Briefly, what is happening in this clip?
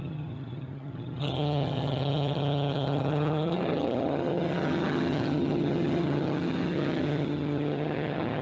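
High-performance car engine revved in three quick blips.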